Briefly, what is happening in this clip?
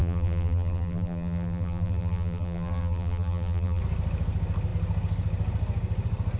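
Canal trip boat's inboard engine running at slow cruising speed: a steady, even low chugging, heard from on board.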